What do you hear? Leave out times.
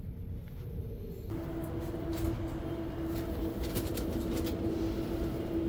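Passenger train running on the rails, heard from inside the carriage as a steady low rumble.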